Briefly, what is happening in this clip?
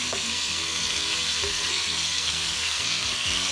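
Pre-boiled pork chunks sizzling steadily as they are sautéed with garlic and onion in a ceramic-lined frying pan, stirred with a wooden spoon, with a few light knocks of the spoon against the pan.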